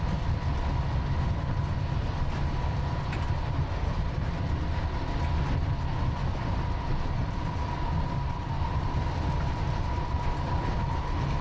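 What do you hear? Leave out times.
Cab interior of a Vossloh G 1206 diesel-hydraulic locomotive under way: a steady, loud low rumble of engine and wheels on rail, with a constant whine near 1 kHz.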